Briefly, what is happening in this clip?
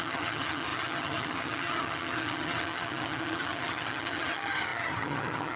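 Diesel engine of a trailer-mounted Caterpillar log loader running steadily while it handles logs.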